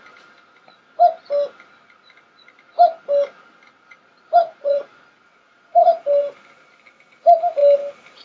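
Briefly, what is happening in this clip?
Common cuckoo calling its two-note "cuck-oo".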